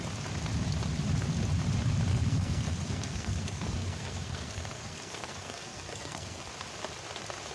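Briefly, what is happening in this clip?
Steady heavy rain hissing on the river and the bankside foliage.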